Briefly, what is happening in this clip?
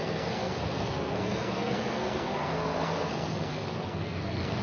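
Several demolition derby cars' engines running and revving at once, their pitches rising and falling over and over as the cars accelerate and back up across the dirt.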